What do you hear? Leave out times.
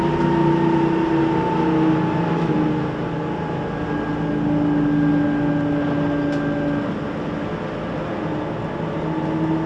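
Electric trolleybus traction motor whining from on board, its pitch gliding up and down as the bus speeds up and slows.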